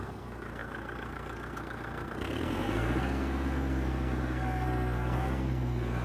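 Kubota MU4501 tractor's diesel engine running, then rising in speed about two and a half seconds in and holding steady at higher revs.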